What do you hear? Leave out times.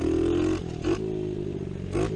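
Kawasaki KLX110 pit bike's four-stroke single-cylinder engine being ridden hard, revving up and dropping back many times as the rider works the throttle and shifts gears, its pitch climbing and falling over and over.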